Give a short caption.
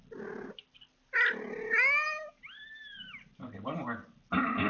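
Newborn kitten mewing repeatedly: about six to seven high, pitched cries with short gaps, some rising and falling in an arch, the last few louder and harsher.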